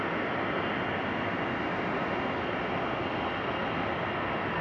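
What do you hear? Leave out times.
Airliner's jet engines at takeoff power during the takeoff roll, a steady roar.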